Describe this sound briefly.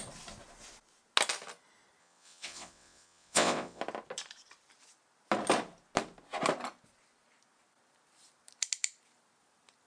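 Hand-held vintage socket ratchet and small metal parts being handled on a workbench: scattered clinks, taps and knocks.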